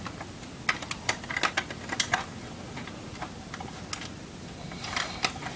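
Light, irregular plastic clicks and snaps from the parts of a Powermaster Optimus Prime Transformers figure being moved by hand. The clicks are faint and come in scattered runs.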